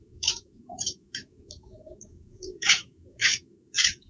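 Paring knife slicing through a tomato held in the hand: a series of short slicing sounds, eight or so, unevenly spaced.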